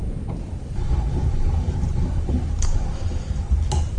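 An alloy control arm being handled in a steel bench vise: a few sharp metallic clicks, about three and about four seconds in, over a steady low rumble.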